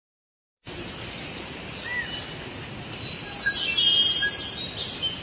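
Forest ambience: birds chirping and whistling over a steady hiss, starting about half a second in after silence and tapering off near the end.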